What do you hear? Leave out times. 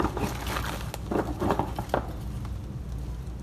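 Plastic oven bags crinkling and rustling as they are handled, twisted and tied shut, with irregular sharper crackles.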